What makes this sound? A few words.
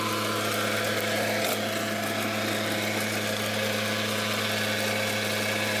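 tractor engine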